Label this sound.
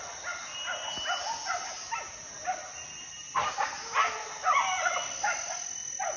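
dog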